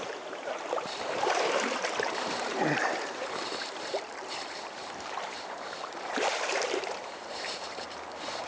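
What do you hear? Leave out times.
Fast, shallow river water rushing over stones.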